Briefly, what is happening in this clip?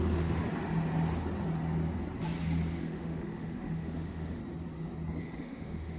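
Diesel multiple unit's engines running with a steady low drone as the train pulls out of the platform.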